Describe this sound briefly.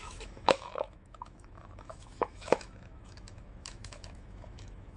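Hands opening a cardboard popcorn tube: a string of sharp clicks, snaps and tearing as the lid and rim seal are pulled open.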